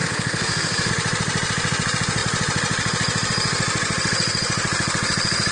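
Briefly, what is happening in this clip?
Single-cylinder four-stroke engine of a custom Baja MB165 minibike idling steadily.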